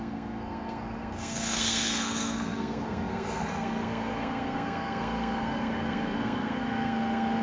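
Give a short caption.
R46 subway train at the platform.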